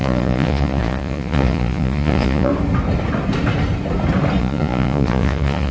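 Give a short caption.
Rake of railway coaches rolling slowly past, wheels rumbling steadily on the rails with irregular clicks over the rail joints.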